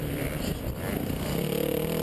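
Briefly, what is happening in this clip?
Dirt bike engine ridden hard on a trail.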